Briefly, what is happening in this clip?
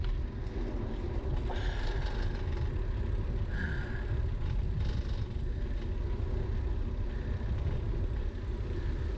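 Steady low rumble of wind buffeting a bicycle-mounted action camera's microphone while riding, with road and bike noise underneath.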